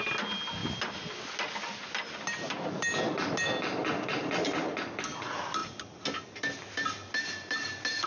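Blacksmiths' hand hammers striking metal on anvils: many irregular, overlapping blows, several of them ringing briefly after the strike.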